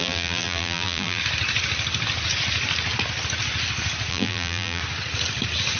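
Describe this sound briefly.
Black pigs grazing at close range: steady munching and rustling in the grass.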